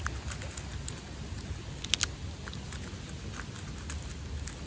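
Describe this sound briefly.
Striped skunk crunching and chewing peanuts from a plate, in scattered sharp crunches.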